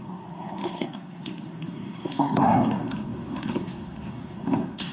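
A plastic drinking cup set down on a tray with a single knock, followed near the end by a couple of light clicks of handling.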